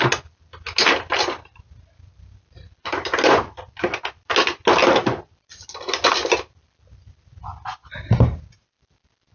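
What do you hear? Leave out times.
Stamping supplies being handled on a craft desk: short rustles and clicks of plastic and card.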